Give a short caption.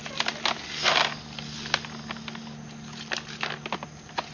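Açaí berries being stripped by hand from their bunches, many small berries clicking and pattering into a plastic tub.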